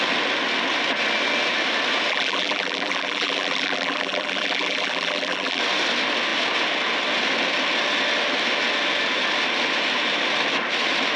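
Steady shortwave static and hiss from a Tecsun PL-880 receiver tuned between stations on the 31-metre band, with faint thin whistle tones coming and going in the noise.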